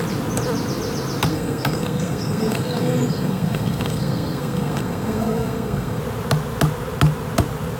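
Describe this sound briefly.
Honeybees buzzing in a steady hum around an open hive, with scattered sharp wooden knocks and clicks as the hive frames are handled.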